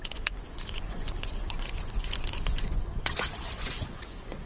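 Water splashing and sloshing against the boat's side as a hand-lined reef fish is hauled up out of the sea, with scattered sharp splashes and drips. Wind rumbles on the microphone underneath.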